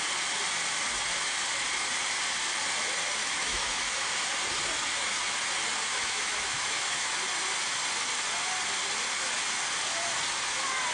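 A loud, steady hiss with no rhythm or pauses.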